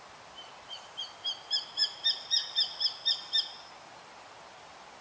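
Japanese sparrowhawk calling: a quick series of about a dozen short, high, slurred notes, about four a second. The notes grow louder through the series, which lasts about three seconds.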